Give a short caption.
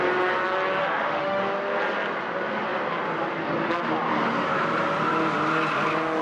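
Four-cylinder Four Fun class stock cars racing on a short oval track, several engines at once, their pitch rising and falling as they accelerate, lift and pass.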